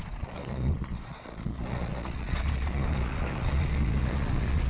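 Wind buffeting the microphone of a mountain bike rider's GoPro, with a low rumble and small rattles from the bike rolling over a dirt ridge trail; the rush grows louder about two seconds in.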